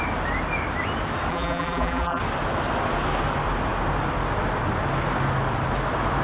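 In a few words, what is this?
blackbird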